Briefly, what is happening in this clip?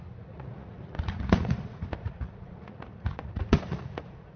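Fireworks display: a continuous run of firework bangs and crackles.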